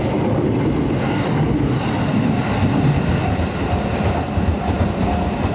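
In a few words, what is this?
train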